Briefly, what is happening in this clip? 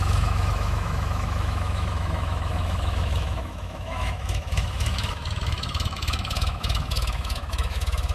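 Diesel farm tractor engines running steadily under load, towing trolleys piled high with mud.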